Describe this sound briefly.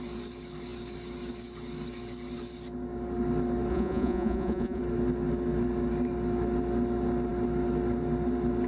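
Sanding disc on a wood lathe running with a steady motor hum while a small glued-up wooden disc is pressed against the abrasive, giving a hissing scrape.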